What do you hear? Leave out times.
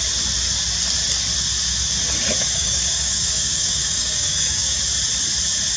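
Steady, high-pitched drone of an insect chorus in several unbroken bands, with a few faint ticks scattered through it.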